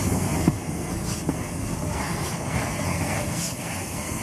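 USA-class 0-6-0 tank steam locomotive moving slowly past, steam hissing around its cylinders with a soft chuff about once a second.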